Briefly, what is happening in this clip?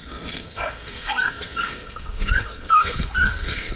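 Hunting hounds giving tongue as they run a flushed hare.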